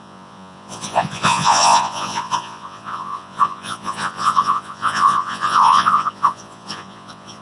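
Water poured from a bottle into a metal tumbler onto an ice cube, splashing and filling for about six seconds from about half a second in, followed by a few drips as the pour stops.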